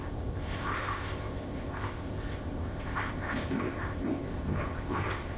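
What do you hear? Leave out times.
Deco mesh being cut with scissors and handled on a cutting mat: scattered snips and clicks, with a few longer rustles.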